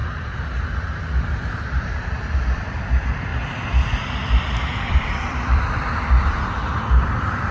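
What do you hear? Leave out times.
BMW X5 xDrive35d's 3.0-litre straight-six turbodiesel idling steadily.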